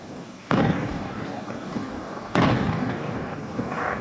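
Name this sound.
fireworks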